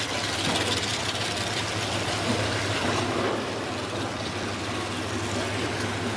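Classic muscle-car engines idling steadily with a constant low rumble as the cars wait at the drag-strip starting line.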